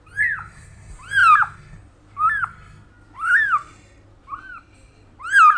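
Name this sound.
kitten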